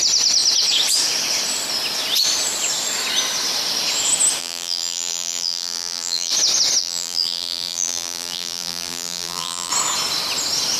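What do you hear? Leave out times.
Several songbirds singing and calling: short chirps, whistled notes and rapid trills.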